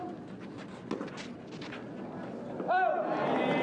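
A tennis ball struck hard by a racket about a second in. About three seconds in the crowd breaks into loud cheering and shouting as the point is won.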